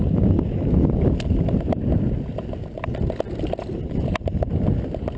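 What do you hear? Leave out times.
Mountain bike on the move over rough trail.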